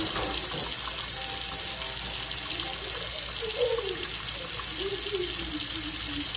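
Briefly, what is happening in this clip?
Kitchen faucet running steadily into a sink, the stream splashing over an egg held under it.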